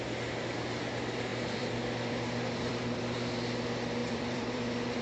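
A steady mechanical hum over an even background hiss, with a low, constant drone; a second, slightly higher tone joins about one and a half seconds in.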